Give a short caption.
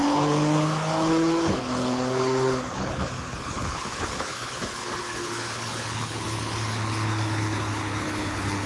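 Porsche 992 Carrera 4S's twin-turbo flat-six with an Akrapovic titanium slip-on exhaust, accelerating hard under load on a chassis dyno: its pitch climbs and drops back at each upshift.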